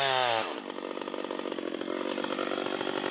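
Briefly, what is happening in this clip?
Ported Stihl 031 AV two-stroke chainsaw running at full throttle while cutting through a tree trunk.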